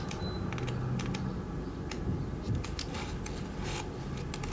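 Oracle card and small paper guidebook being handled and leafed open: many small, irregular clicks and paper rustles over a low steady hum.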